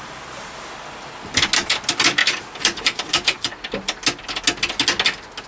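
Rapid, insistent knocking on a front door with glass panels, a fast, uneven run of sharp raps several a second. It starts about a second in and stops just before the end.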